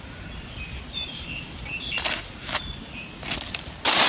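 A few faint rustles of a hand in dry leaves and soil, then about four seconds in a loud crunching scrape as dry leaves and earth are swept aside by hand. Faint bird chirps sound in the quiet before it.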